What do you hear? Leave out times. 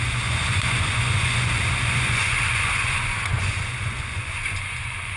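Steady wind rushing over a helmet-mounted GoPro's microphone during a parachute descent under an open canopy.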